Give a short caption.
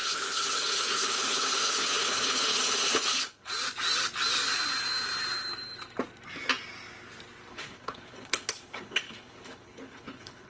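DeWalt cordless drill/driver with a nut-driver bit, driving a screw through a relay's mounting tab into sheet metal.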